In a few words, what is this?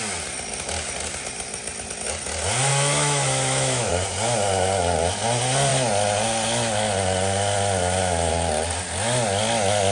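chainsaw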